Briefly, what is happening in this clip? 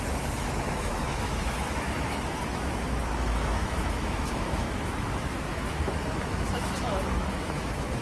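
Busy shopping-street ambience: a steady rumble of road traffic, with faint snatches of passers-by talking.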